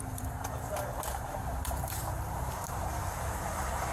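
Steady low rumble of idling vehicles with a faint steady hum, broken by a few sharp clicks.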